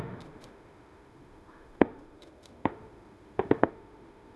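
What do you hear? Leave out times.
Aerial fireworks shells bursting.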